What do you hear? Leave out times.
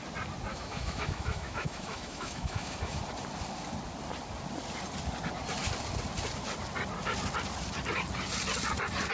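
A dog panting while it sniffs and rolls in dry grass and leaves.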